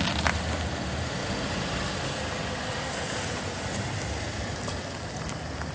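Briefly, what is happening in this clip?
Chevrolet Impala sedan rolling slowly past at low speed, its engine and tyres growing louder as it comes close and fading as it moves away, with scattered small clicks and crackles.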